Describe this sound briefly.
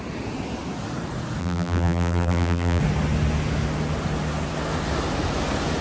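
Ocean surf washing in over rocks.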